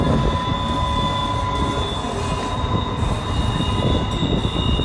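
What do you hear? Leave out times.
Double-stack intermodal freight cars rolling past on a curve, wheels on the rails with a steady high-pitched squeal from the wheel flanges rubbing the rail.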